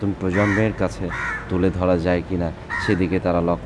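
A man talking in Bengali, with a crow cawing behind his voice.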